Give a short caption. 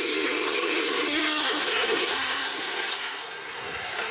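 Union Pacific steam locomotive whistle blowing.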